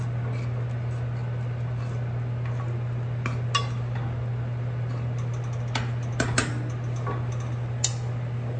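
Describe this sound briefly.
Cooking utensils clinking and scraping against pots and pans as pasta is stirred in a boiling pot and sauce in a skillet, with a dozen or so sharp clinks scattered irregularly over a steady low hum.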